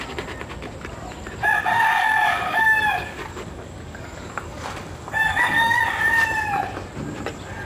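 Rooster crowing twice, each crow about a second and a half long and ending in a falling tail, with a fainter drawn-out call near the end.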